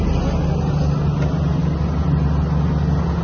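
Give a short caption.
Diesel engine of an asphalt paving machine running steadily with a low hum.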